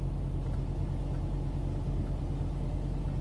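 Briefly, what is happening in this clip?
Loaded semi truck's diesel engine and road noise droning steadily inside the cab while driving.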